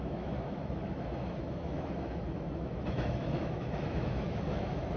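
MBTA Red Line subway car running at speed, heard from inside the car: a steady rumble of wheels on the rails, a little louder from about three seconds in.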